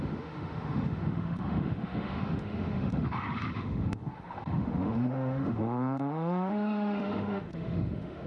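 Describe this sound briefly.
Rally cars, a Honda Civic first, taking a corner flat out one after another. Their engines rev up and down through the gears, and tyres skid on grit-strewn tarmac.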